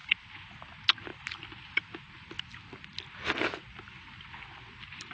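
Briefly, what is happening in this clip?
Close-up chewing and mouth noises: irregular wet clicks and smacks of someone eating.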